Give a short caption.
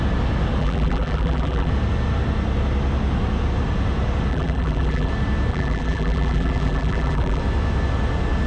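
Helicopter in flight heard from inside the cabin: a loud, steady low drone of the engine and rotor, with a few thin steady whining tones above it.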